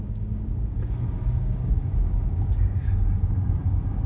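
Jeep Grand Cherokee driving along a road, heard from inside the cabin: a steady low rumble of engine and tyres.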